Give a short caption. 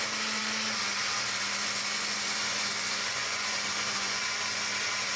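Countertop blender with a glass jar running steadily, blending a creamy coconut-milk and rum mixture.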